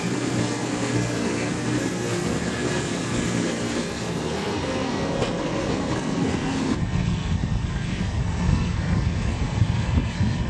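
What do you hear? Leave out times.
Diesel tractor engines running steadily, a continuous drone with a thin high whine over it for much of the time.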